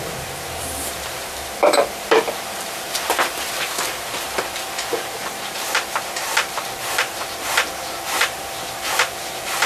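Benchtop liquid-filling machine dispensing silicone oil into a glass bottle: two loud clicks about one and a half seconds in, then a run of evenly spaced clicks, about one every two-thirds of a second, over a faint steady hum.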